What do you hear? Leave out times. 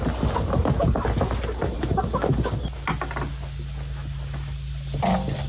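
A live chicken clucking and flapping as it is carried by the legs.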